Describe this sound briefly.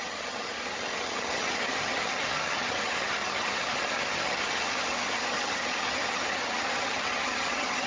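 Cordless SDS+ rotary hammer drilling into a concrete kerbstone with a cross-head carbide masonry bit, running steadily as it bores the hole to the bit's full flute depth in one pass.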